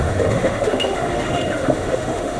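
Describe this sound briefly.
Muffled underwater ambience.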